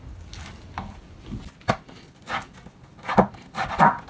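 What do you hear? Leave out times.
Chef's knife slicing raw beef on a bamboo cutting board: irregular soft taps and knocks of the blade meeting the wood.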